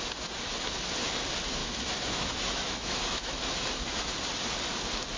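Heavy wind-driven rain pelting a moving car, heard as a steady, dense hiss.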